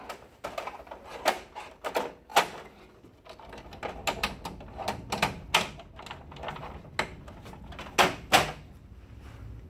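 Hard plastic clicks, knocks and rattles as the outer access panel of an HP LaserJet M712/M725 printer is fitted back into place, ending in two louder snaps close together a couple of seconds before the end as it latches.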